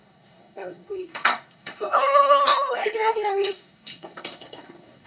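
A golf ball hits metal gym equipment with a sharp metallic clank about one and a half seconds in, after a few lighter clicks. A long, excited shout follows.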